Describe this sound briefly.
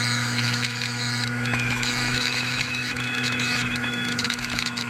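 Electric motor and pusher propeller of a HobbyKing Swamp Dawg RC airboat running at a steady throttle, a constant hum with a hissing wash of air and water over it.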